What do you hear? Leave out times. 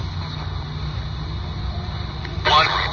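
RadioShack 12-587 radio sweeping the FM band as a ghost box.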